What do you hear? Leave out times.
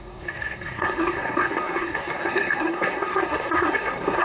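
Coolant pouring from a flexible spout into a car's radiator filler neck, gurgling steadily as it fills.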